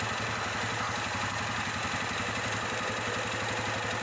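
ATV (quad bike) engine idling steadily, an even, fast low pulsing.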